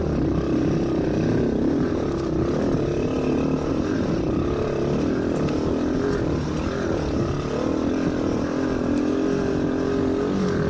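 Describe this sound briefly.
Small ATV engines running steadily at riding speed, the nearest one being the following quad that carries the microphone.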